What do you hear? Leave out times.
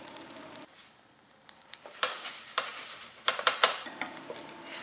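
Cooking sounds over a steady low hum.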